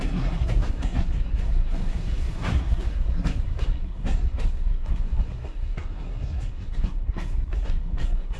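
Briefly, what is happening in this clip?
A loaded freight train's cars, boxcars, tank cars and covered hoppers, rolling past close by: a steady low rumble of steel wheels on rail, with constant clicking and clanking as the wheels cross the rail joints.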